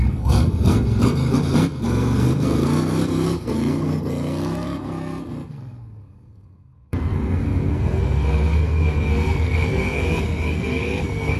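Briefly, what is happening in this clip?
Chevrolet Chevelle SS V8 accelerating hard, its pitch climbing in several rising sweeps as it pulls away and fades into the distance.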